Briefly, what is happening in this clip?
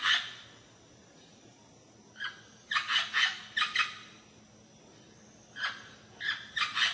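Amazon parrot giving short, harsh squawking calls in quick bursts of two to five.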